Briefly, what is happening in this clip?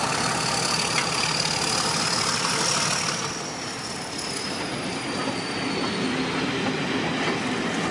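Heritage diesel locomotive running with a train.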